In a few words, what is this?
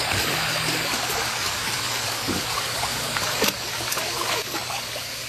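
pool water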